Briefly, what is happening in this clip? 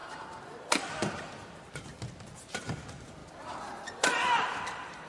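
Badminton rackets striking a shuttlecock in a fast doubles rally.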